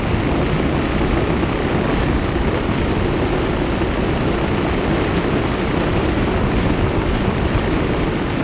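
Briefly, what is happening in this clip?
Paramotor engine and propeller running steadily at flight power, a constant drone with rushing air noise over it.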